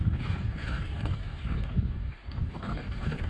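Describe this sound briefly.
Wind buffeting the microphone and water slapping against the hull of a drifting jet ski, with many irregular short splashes and knocks.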